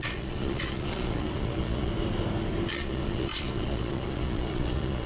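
About five sharp clicks of a metal utensil tapping the steel tray and slate board as fish fillets are set down, spread out over a steady low background hum.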